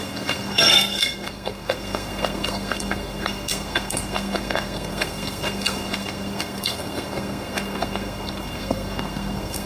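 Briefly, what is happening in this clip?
Close-miked eating: chewing and biting on pieces of meat from a bowl of meatball soup, with small clicks throughout. A metal spoon clinks against the bowl.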